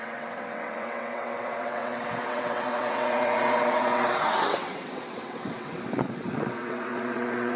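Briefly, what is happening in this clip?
Small Honda off-road buggy's engine accelerating toward the listener, its note rising and getting louder.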